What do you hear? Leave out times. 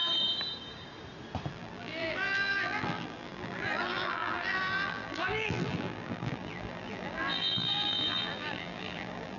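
Live pitch-side sound of a youth football match: boys shouting to each other across the field, with several short, shrill whistle blasts.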